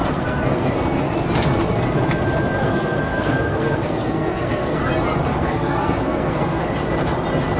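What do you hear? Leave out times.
City bus driving through town, heard from inside the cabin near the front: steady engine and road rumble with scattered rattles and clicks.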